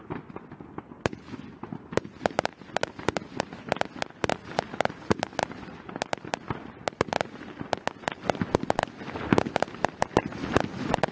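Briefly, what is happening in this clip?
Fireworks display.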